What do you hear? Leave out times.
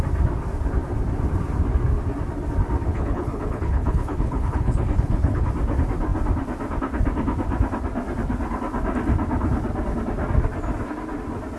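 Two steam locomotives double-heading a train up a grade, both working hard.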